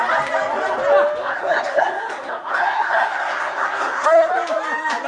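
A group of people laughing together, several voices overlapping.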